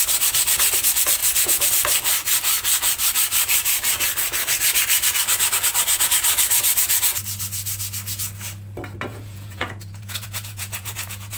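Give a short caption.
Sandpaper rubbed by hand over plastic carpet-sweeper parts.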